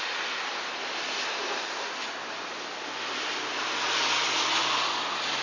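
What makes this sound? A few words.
traffic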